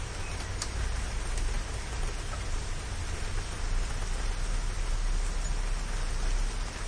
Light rain, wind and thunders 02
Summertime, light rain with heavy drops on the roof, light wind and distance thunders. Recorded with Neumann KM183 + Schneider Disc + Sound Devices Mix Pre 10 II.
rain, lightning, wind